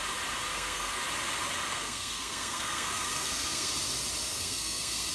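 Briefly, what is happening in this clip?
Helicopter turbine engine starting up: a whine that rises steadily in pitch while growing much louder, over a rushing hiss that builds as the rotors begin to turn.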